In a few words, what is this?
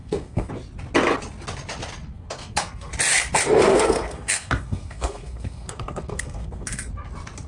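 ratchet wrench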